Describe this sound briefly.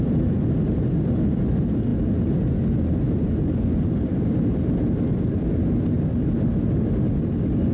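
Jet airliner's engines and cabin noise heard from a window seat over the wing: a steady, loud low rumble as the aircraft rolls along the ground.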